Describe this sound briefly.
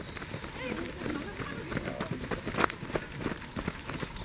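Running footsteps on a dirt forest trail covered in dry leaves: many quick footfalls all through, with short snatches of runners' voices.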